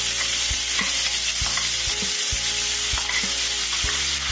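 Finely chopped onions sizzling loudly in hot oil in a kadai, stirred with a steel ladle that knocks and scrapes against the pan about twice a second. The sizzle cuts off sharply near the end.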